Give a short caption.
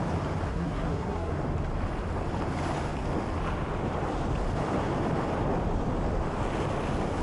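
Wind buffeting the microphone over surf and choppy inlet waves, with boat engines running beneath.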